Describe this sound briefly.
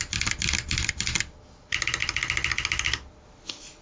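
Typing on a Lily58 Pro split mechanical keyboard with lubed Holy Panda tactile switches, an acrylic plate and case, and ABS DSA keycaps. Quick keystrokes come in short bursts with brief pauses between.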